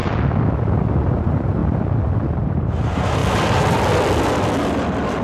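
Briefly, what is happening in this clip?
Missile launch: a rocket engine's roar that starts abruptly and stays loud and steady, deepest at the bottom.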